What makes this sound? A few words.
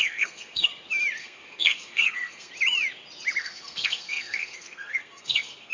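bird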